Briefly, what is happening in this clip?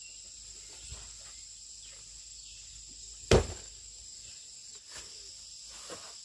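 Insects calling in a steady high drone.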